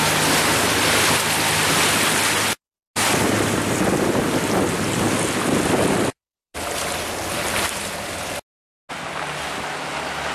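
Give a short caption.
Water rushing past the hull of a moving motorboat, with wind buffeting the microphone and a steady low engine drone underneath. The sound cuts out abruptly for a moment a few times.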